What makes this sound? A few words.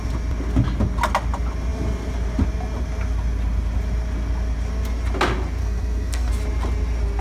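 forklift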